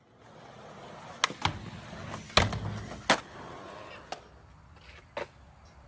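Skateboard wheels rolling on concrete, with about half a dozen sharp clacks of the board striking the ground, the loudest about two and a half seconds in.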